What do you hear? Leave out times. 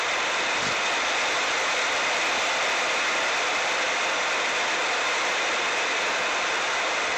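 Loud, steady rushing hiss on the RC glider's onboard FPV audio, with no motor whine in it. It is the kind of noise that airflow over the fuselage or the analogue video link's static makes.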